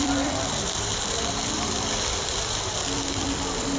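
Pork chops sizzling in a hot pan while their sides are seared: a steady frying hiss, with a faint low buzz that comes and goes.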